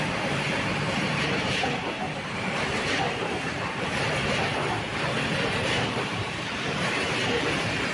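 Cereal packing-line machinery running: a steady mechanical hum with a sharp clack repeating about every one and a half seconds, as in automatic bagging and conveying equipment cycling.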